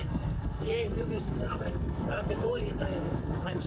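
Steady low rumble of a moving motorcycle with wind buffeting the microphone, under a man's talking voice.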